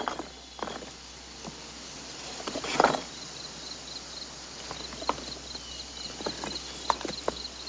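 Loose stones of a dry-stone wall knocking and scraping against each other as they are shifted by hand: a scattering of separate clacks, the loudest about two and a half seconds in.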